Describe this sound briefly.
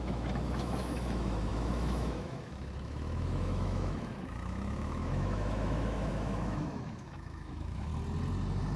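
JCB ecoXcellence backhoe loader's diesel engine working under load.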